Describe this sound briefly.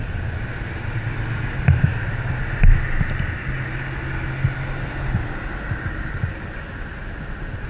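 Wind and road noise on a bicycle-mounted camera's microphone, dying down as the bike slows to a stop.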